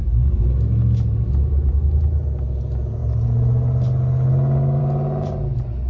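Vehicle engine rumbling, then accelerating hard with its pitch rising for nearly three seconds before dropping back near the end.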